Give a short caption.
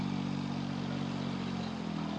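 Kubota U10 micro digger's small diesel engine running as the bucket digs into turf and soil, its note shifting several times as the hydraulics take load.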